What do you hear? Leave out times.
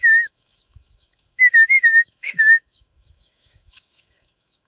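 A person whistling a few short phrases close to the microphone, each a quick upward slide into a wavering held note, with pauses between them.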